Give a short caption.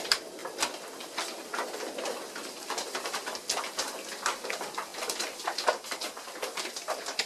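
Footsteps of a crowd climbing stairs: many shoes and heels clicking irregularly on the stair treads.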